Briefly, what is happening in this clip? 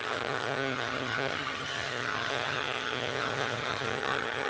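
Hypervolt percussive massage gun running with a steady motor buzz, its head pressed into the muscles of the upper back and shoulders.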